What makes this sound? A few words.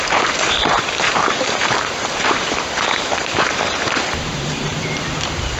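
footsteps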